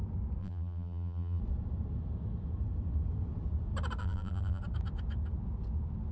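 Steady low road and engine rumble heard from inside a moving car's cabin. About halfway through, a short higher-pitched rattling sound lasts about a second and a half.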